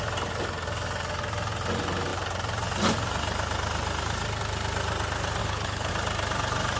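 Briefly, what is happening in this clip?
Sonalika DI 42 RX tractor's diesel engine running steadily at low speed while it pulls a trolley loaded with mud, with a few short knocks scattered through.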